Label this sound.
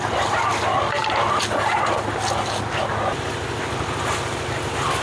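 dog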